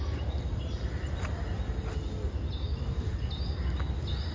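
Birds chirping in short, high calls repeated every second or so, over a steady low rumble, with faint sharp clicks about once a second.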